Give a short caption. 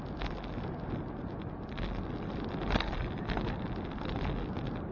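Wind buffeting the microphone of a moving bicycle, a steady loud rumble with a few short sharp clicks.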